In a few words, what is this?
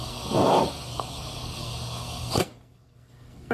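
rocket motor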